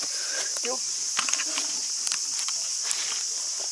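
A steady, high-pitched chorus of cicadas, with scattered crackles and rustles of dry leaf litter and twigs close by.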